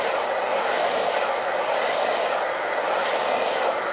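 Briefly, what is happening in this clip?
Hair dryer blowing steadily.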